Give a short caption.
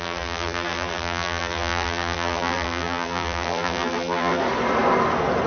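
Water churning and rushing in a moving boat's wake, over a steady low engine rumble.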